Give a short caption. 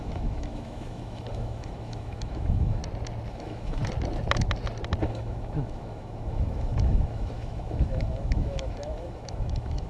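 A mountain bike ridden over a dirt trail covered in dry leaves and roots: tyres rolling through the leaves, the bike rattling with many sharp clicks and knocks, and wind rumbling on the camera microphone.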